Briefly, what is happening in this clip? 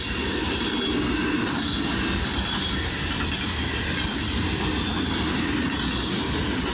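CSX coal train's hopper cars rolling past at close range: a steady rumble of wheels with clickety-clack over the rail joints.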